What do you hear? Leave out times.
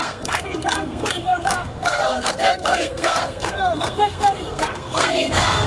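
A crowd of protesters chanting slogans together, many voices shouting in unison.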